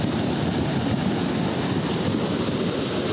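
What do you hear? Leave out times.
Loud, steady rushing of a flash-flood torrent, churning floodwater pouring past without a break.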